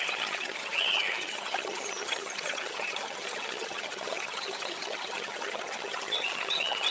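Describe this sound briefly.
Water trickling steadily.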